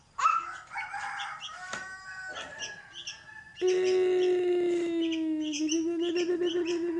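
A month-old sooty-headed bulbul chick giving short high chirps, two or three a second. There is a sharp tap a little under half a second in, and from about halfway a long, low, steady hum that wavers toward the end is the loudest sound.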